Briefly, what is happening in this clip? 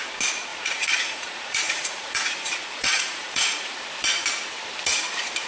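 Mixed vegetables sautéing in a stainless steel skillet with a steady sizzle, while metal spoons clink and scrape against the pan as they are stirred and tossed.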